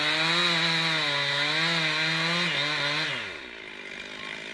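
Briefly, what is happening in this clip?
Two-stroke chainsaw cutting into a tree trunk at full throttle, its pitch wavering under load.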